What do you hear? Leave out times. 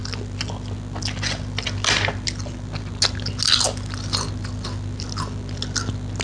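A person eating close to the microphone: steady chewing with many sharp, irregular crunches of crisp food.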